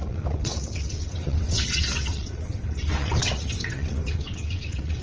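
Beef broth poured from a carton into the stainless steel inner pot of an Instant Pot, faint splashing and dripping in a few short pours.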